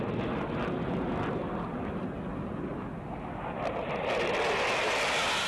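Military jets flying past: steady jet engine noise that grows louder and brighter about four and a half seconds in, then cuts off abruptly near the end.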